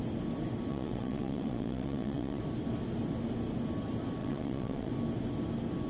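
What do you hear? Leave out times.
Steady cabin noise inside an Airbus A350 on approach for landing: the hum of its Rolls-Royce Trent XWB engines and rushing airflow over the fuselage, with a low steady hum and a faint high whine running through it.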